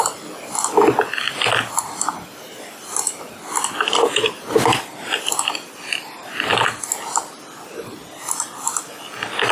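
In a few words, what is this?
computer keyboard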